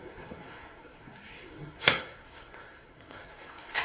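Two sharp shots from an airsoft gun, close by, about two seconds apart.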